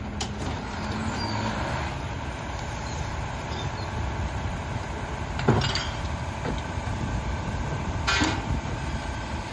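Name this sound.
garbage truck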